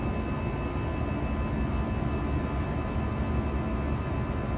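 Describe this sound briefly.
Airbus A320's CFM56-5B turbofan engines at climb thrust heard inside the cabin: a steady, loud rumble and rush with steady high tones over it, the fan's buzzsaw tone.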